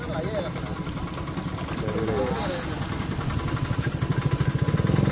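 A small engine running close by with a steady low pulse, growing louder toward the end and cutting off suddenly. Faint voices call out over it.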